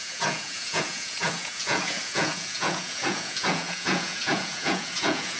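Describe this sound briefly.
GWR 4200-class 2-8-0 tank locomotive No. 4270 pulling away with a train of coaches.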